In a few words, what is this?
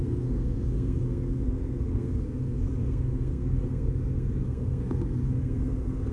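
motor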